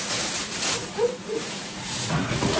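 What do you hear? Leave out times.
Packaging rustling and crinkling as a parcel is opened and unwrapped.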